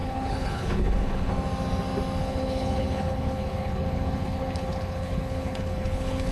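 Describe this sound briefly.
CAT 335 excavator's diesel engine and hydraulics working while digging, heard from inside the cab.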